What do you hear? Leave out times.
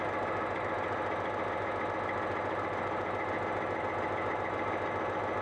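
EMD 645 V12 turbocharged two-stroke diesel running steadily, heard right over its open rocker boxes, with a fast, even mechanical clatter from the valve train.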